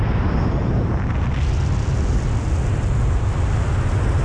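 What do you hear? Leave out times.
Loud, steady rush of freefall wind buffeting a helmet-mounted action camera's microphone during a BASE jump, with a heavy low rumble.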